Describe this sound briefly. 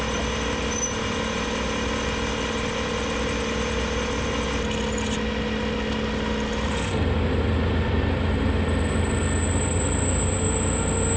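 Colchester metal lathe running, a steady machine drone with a gear whine.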